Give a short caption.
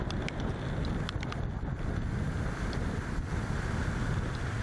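Bass boat's outboard motor running at speed, with wind rushing over the microphone and frequent short knocks throughout.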